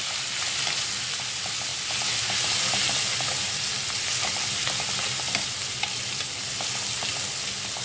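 Ginger-garlic paste sizzling in hot oil in a metal wok, stirred with a spoon that scrapes and clicks against the pan now and then. The sizzle swells a little about two and a half seconds in.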